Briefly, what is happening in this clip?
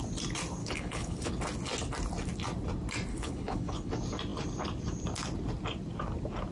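A person chewing and biting food close to the microphone: many sharp, irregular wet mouth clicks and crunchy bites.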